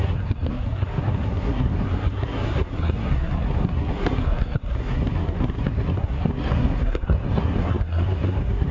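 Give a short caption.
Honda CB500X parallel-twin engine running under way, heard from the bike itself.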